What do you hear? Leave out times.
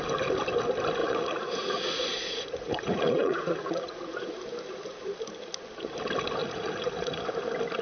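Scuba diver breathing underwater through a regulator.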